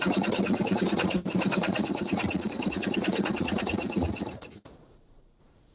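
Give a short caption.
Pfaff sewing machine stitching in free motion quilting.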